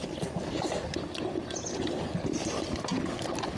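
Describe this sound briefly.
Eating sounds from a pot of pork back-bone stew: slurping of broth and chewing, with steel chopsticks, tongs and spoons clicking against stainless-steel bowls and the wide pan.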